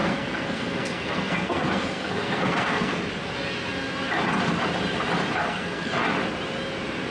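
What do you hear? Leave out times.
Kobelco 200-class hydraulic excavator raking its bucket teeth against a rock cliff face.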